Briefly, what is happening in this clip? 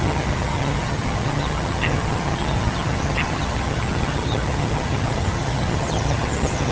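Male mallard duck quacking, over a steady low rumble.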